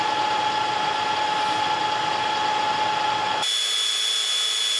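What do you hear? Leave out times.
Metal lathe running and turning down a pin's shank, a steady machine whine and cutting noise.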